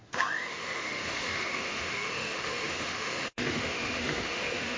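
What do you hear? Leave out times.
Tefal electric hand mixer beating eggs and sugar in a plastic bowl.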